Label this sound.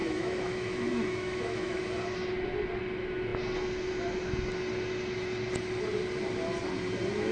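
appliance motor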